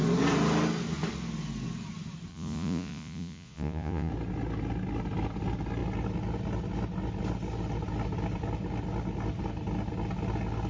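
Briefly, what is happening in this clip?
Supercharged 416-cubic-inch stroker V8 of a freshly assembled Goliath 6x6 pickup being revved, its pitch rising and falling over several blips.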